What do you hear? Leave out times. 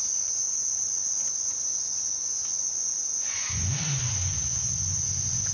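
Insects droning in one steady, high-pitched tone.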